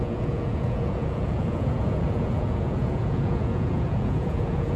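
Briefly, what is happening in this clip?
Tunnel car wash air dryer blowers running, a loud steady rush of air with a hum in it, heard from inside the car.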